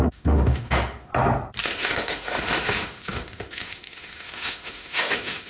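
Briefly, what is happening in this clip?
Hands working at a tabletop: a few thunks.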